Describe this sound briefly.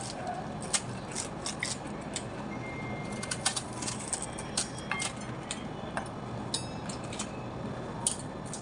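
Crisp cabbage leaves being torn and snapped off the head by hand: irregular sharp crackles with a couple of brief squeaks, over a steady low hum.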